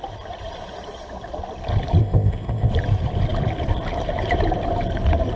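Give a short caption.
Scuba breathing heard underwater.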